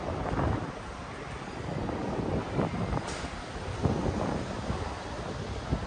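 Wind buffeting the microphone, an uneven low rumble over faint open-air street ambience.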